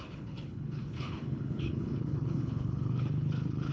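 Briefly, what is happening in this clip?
Low, steady engine and road noise of a motorcycle riding slowly over a rough, slippery dirt road, with scattered small knocks.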